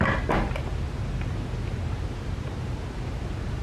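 A few faint clicks in the first half second as the controls of a FrSky Tandem X20S RC transmitter are handled, then quiet room tone.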